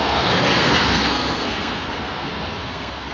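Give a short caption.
A tram and other traffic passing on a rain-wet street.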